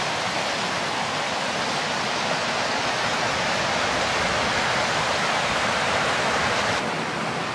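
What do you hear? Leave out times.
Steady rush of flowing water, a stream or cascade.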